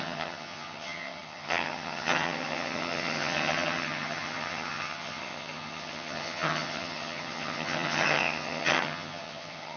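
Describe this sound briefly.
Volvo side-loader garbage truck at work: its engine running, the hydraulic lift arm raising and tipping wheelie bins, with sharp knocks and bangs as each bin is shaken out and set back down.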